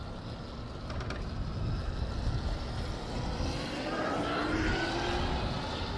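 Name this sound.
electric motorcycle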